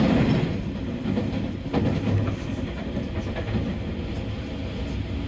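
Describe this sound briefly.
Commuter train on the Tobu Skytree Line running along the track, heard from inside the car.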